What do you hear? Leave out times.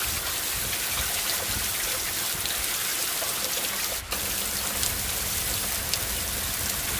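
Heavy rain pouring down steadily, a dense hiss of rain falling, heard through an open window.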